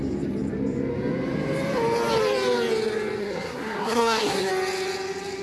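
Race car engine accelerating, its pitch climbing and dropping back at gear changes about two and about four seconds in.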